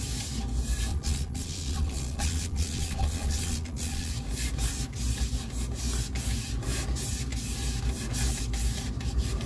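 Cloth rubbing along the outer rim of a turntable platter as it is turned by hand, cleaning the belt path: a quiet, steady rubbing with soft irregular scuffs.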